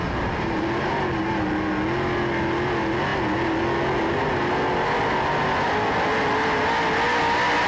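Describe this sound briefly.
Dirt late model race car's V8 engine at racing speed, heard from inside the cockpit.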